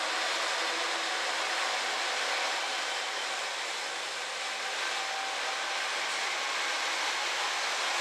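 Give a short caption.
Diesel engines of a three-car JNR KiHa 40-series railcar train working as the train pulls away from the platform and its cars pass close by: a loud, steady mechanical noise with a faint whine running through it.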